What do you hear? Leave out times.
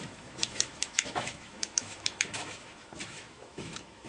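Footsteps scuffing on a dirt floor.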